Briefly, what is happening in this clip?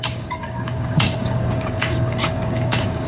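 A fork tapping and scraping on a plate.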